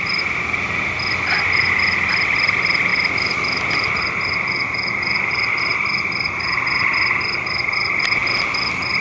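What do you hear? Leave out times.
Night chorus of calling animals outdoors.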